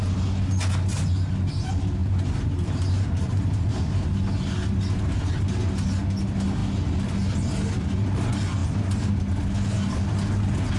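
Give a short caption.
LEW EL2 electric locomotive under way, heard from inside the cab: a steady low hum with rumbling wheel and rail noise.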